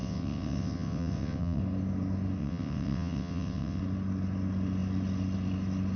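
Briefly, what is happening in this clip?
John Deere 4450 tractor's six-cylinder diesel engine running at a steady, even pitch under load while it pulls a round baler through hay.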